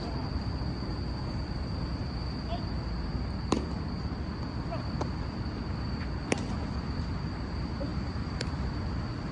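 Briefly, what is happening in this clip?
Sharp cracks of baseball infield practice, a bat hitting grounders and balls smacking into gloves, a dozen or so spread irregularly at a distance.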